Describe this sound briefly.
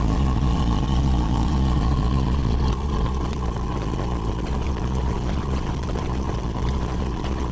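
A 2015 Honda CB1000R's inline-four engine idling steadily through an HP Corse aftermarket slip-on silencer.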